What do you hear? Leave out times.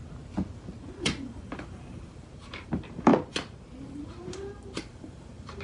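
Flat iron clicking as its plates clamp shut and open again on sections of hair.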